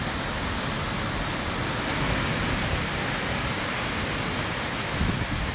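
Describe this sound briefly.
Storm surf surging and foaming against a rocky shore: a steady, even rush of churning water.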